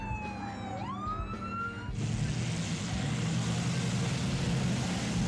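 A siren-like wailing tone falls slowly, then sweeps sharply back up and stops abruptly a little under two and a half seconds in. It gives way to the loud, steady noise of demolition derby cars' engines running as they drive past on the track.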